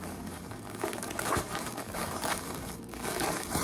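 Gift wrapping crinkling in quick, irregular crackles as a gift is unwrapped, the loudest about one and a half seconds in.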